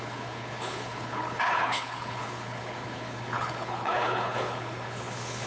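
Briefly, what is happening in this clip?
Workshop background noise.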